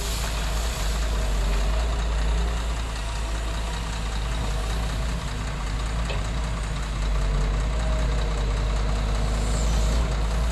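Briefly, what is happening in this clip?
Heavy diesel engine of an excavator running steadily with a deep hum.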